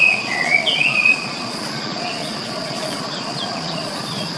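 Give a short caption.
Dawn chorus.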